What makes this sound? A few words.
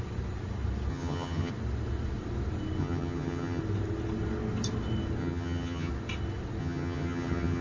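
glassware handling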